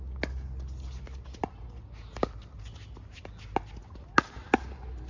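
Pickleball paddles popping against a plastic ball during a rally of soft shots at the net, mixed with the ball bouncing on the hard court. There are about seven sharp pops at an uneven pace, coming quicker near the end.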